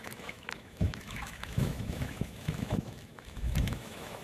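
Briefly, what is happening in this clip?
Open canoe being paddled on calm water: soft, irregular sloshes of paddle strokes and drips, with small sharp clicks and knocks.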